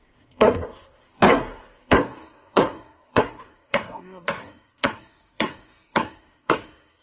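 Hammer blows on wooden framing: eleven sharp strikes about 0.6 s apart, the first few the loudest.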